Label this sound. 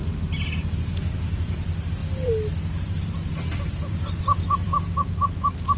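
bird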